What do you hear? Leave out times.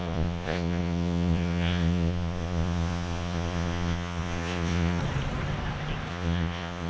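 Road traffic at a signalled intersection: motor vehicle engines running and passing.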